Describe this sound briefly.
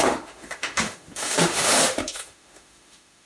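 Capuchin monkeys handling and rummaging in a toy tool bench.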